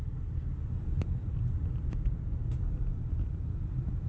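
Steady low rumble of a moving car, heard from inside the cabin, with a few sharp clicks spread unevenly through it.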